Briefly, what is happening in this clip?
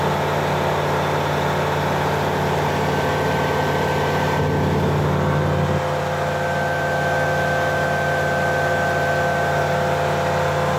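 Flight Design CTLS light aircraft in cruise, heard from inside the cabin: the steady drone of its Rotax 912 four-cylinder engine and propeller.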